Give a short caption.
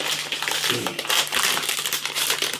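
Crinkly plastic snack packet of pork scratchings being handled and opened: a dense crackling rustle with many sharp crackles throughout.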